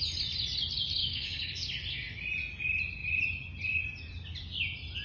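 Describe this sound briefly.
Early-morning chorus of many songbirds singing over one another, full of rapid trills and chirps, over a steady low hum.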